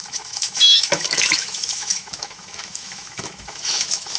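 Wet scraping, clicking and splashing of freshly caught fish being handled and cleaned with a knife over a basin of water. A brief high squeak about a second in is the loudest sound.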